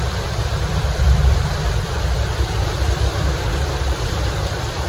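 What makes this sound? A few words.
background noise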